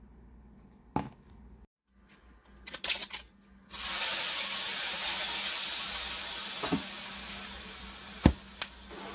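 Food sizzling in a hot frying pan on an electric hot plate, starting suddenly about halfway through as it goes into the pan and then running steadily. A few sharp knocks and clicks come before and during it, the loudest near the end.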